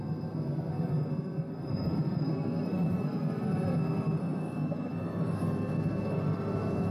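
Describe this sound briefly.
Turbine helicopter running: a steady engine and rotor noise with thin, steady high-pitched whines from the turbine.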